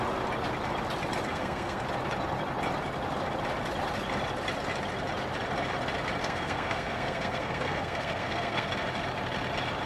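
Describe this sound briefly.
Heavy diesel truck engines running steadily, with one short sharp click late on.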